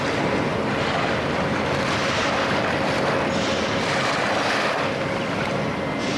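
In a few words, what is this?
water waves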